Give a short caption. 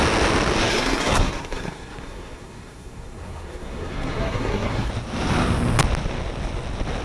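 Wind rushing over the microphone of a keychain camera riding on an E-flite Apprentice electric RC plane in flight.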